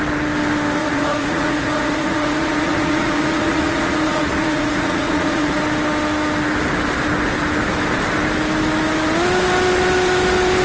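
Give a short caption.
Multiplex DogFighter RC model plane in flight, heard from its onboard camera: the electric motor and propeller drone steadily under heavy wind rush over the microphone.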